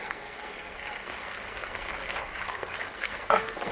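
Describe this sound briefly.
Electric hand mixer whisking a creamed butter-and-sugar mixture as the eggs are worked in, a steady whirring churn with a few sharp clicks along the way.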